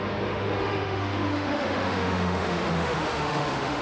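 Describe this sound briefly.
C-130 Hercules's four turboprop engines and propellers droning loudly as it passes low overhead.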